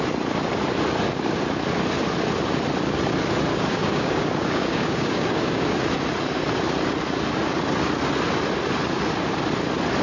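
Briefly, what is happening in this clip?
A B-17G Flying Fortress's four Wright R-1820 Cyclone radial engines running steadily on the ground, propellers turning.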